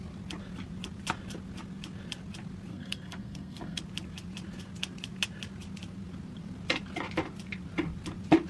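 Kitchen scissors snipping through cooked meat: a run of quick, sharp clicks over a steady low hum. Near the end come a few louder knocks as the plastic containers are handled.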